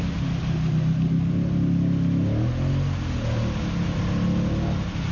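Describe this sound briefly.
Snorkeled ATV engine running hard under load as the quad churns through deep mud, with mud and water splashing around the tires.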